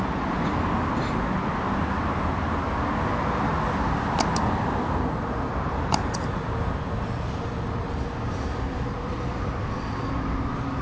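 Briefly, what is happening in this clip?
Downtown street ambience: steady traffic noise of passing cars and other vehicles.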